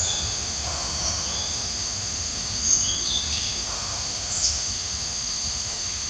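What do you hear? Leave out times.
Insects droning steadily at a high pitch.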